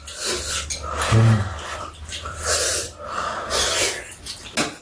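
Kalguksu noodles being slurped from bowls, in hissing bursts about two and a half and three and a half seconds in, with chopsticks and a spoon clicking against the bowls.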